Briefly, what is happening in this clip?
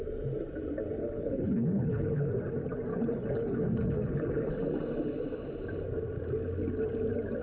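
Underwater sound picked up by a camera's microphone: a muffled, churning water rumble.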